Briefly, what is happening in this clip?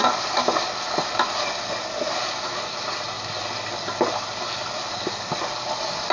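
Sliced onion and ginger sizzling in hot oil in an aluminium pot while being sautéed toward golden brown, stirred with a wooden spatula that now and then clicks against the pot.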